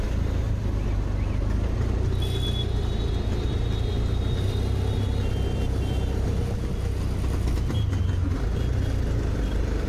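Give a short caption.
Steady low rumble of an auto-rickshaw's engine and road noise from inside the moving rickshaw in city traffic.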